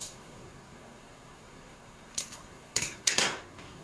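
Scissors cutting crochet yarn and being put down on the hard tabletop: a few sharp metallic clicks, most of them clustered about two and a half to three and a half seconds in.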